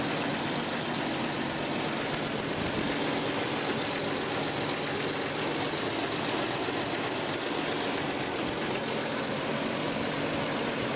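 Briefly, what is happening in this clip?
1993 Jeep Cherokee's four-cylinder engine idling after a cold start.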